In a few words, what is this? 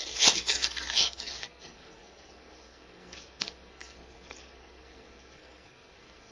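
card pack wrapper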